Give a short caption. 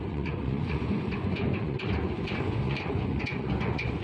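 Engine of a motorized wooden cargo boat passing close.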